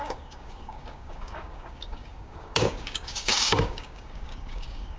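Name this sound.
wood chopping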